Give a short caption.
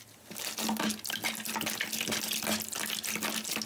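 Slime being squeezed, stretched and pressed by hand in a bowl: quick trains of sticky crackles, clicks and pops, with two short breaks.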